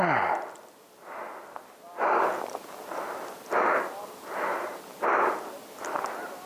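Heavy breathing close to the microphone: a voiced sigh that drops in pitch at the start, then a steady rhythm of hard exhales alternating with softer inhales, about one full breath every second and a half.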